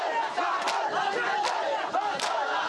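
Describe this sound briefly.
A large crowd of men shouting together in matam.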